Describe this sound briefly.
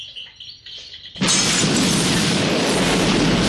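Small birds chirping with high, quick calls.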